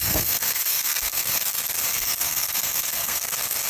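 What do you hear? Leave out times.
Sliced porcini mushrooms and garlic sizzling steadily in oil in a cast-iron skillet.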